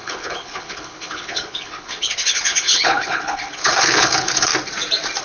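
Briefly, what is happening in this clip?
Two caged red mosaic topaz canaries chirping in short, high twittering bursts on and off, with a few brief wing flutters as they move about the cage.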